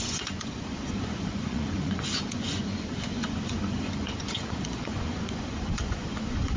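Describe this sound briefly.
Steady low rumble of wind on the microphone, with a few sharp clicks and clinks as a tripod's legs and head are set up and adjusted.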